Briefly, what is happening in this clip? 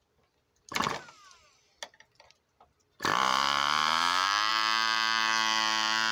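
Brief bursts from an electric starter.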